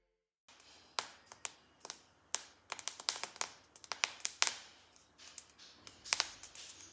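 Whole grains dry-roasting in a hot cast iron pan, crackling and popping in irregular sharp clicks that come thicker in the middle.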